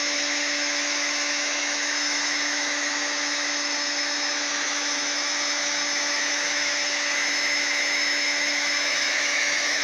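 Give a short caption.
Router motor of a CNC router spinning a small ball-nose bit through softwood on a finishing pass: a steady, loud whine with a constant hum beneath it.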